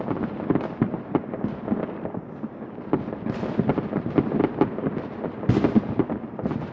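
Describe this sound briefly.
Many fireworks going off at once, a dense, unbroken stream of overlapping bangs and crackles.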